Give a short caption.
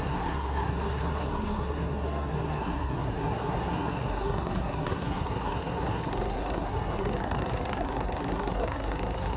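Go-kart's small engine running at speed, heard from on board, its pitch rising and falling several times as the kart speeds up and slows.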